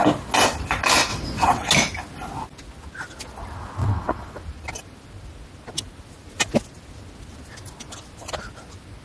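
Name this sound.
hand tools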